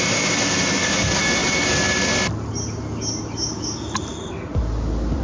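Steady rushing air noise with a faint high whine, from a fan or blower, cuts off abruptly about two and a half seconds in. A quieter open-air background follows, with a few short high chirps and a low rumble setting in near the end.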